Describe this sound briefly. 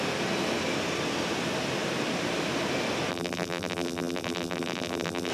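Electric train approaching slowly along the track, a steady, even running sound with no sudden events.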